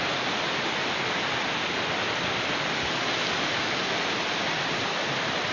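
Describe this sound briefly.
Waterfall cascading over rocks: a steady rush of falling water.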